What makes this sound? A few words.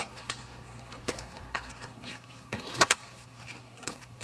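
knocks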